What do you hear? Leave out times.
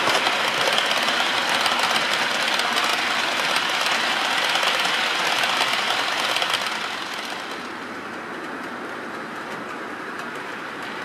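OO gauge model trains running on the layout's track, giving a steady rushing noise of wheels on rail and motor.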